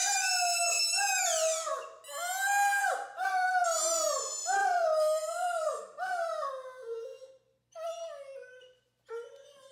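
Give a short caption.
Harlequin Great Dane howling: a long run of wavering calls that rise and fall, one straight after another.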